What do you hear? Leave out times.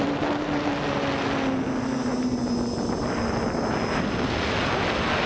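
Armattan FPV quadcopter in forward flight, its T-Motor brushless motors and propellers heard from the onboard camera as a steady rushing noise mixed with wind over the microphone.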